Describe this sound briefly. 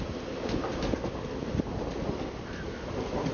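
Train wheels on rails heard at an open coach window: a steady rumble and clatter of wheels over rail joints as another train's coaches pass on the next track.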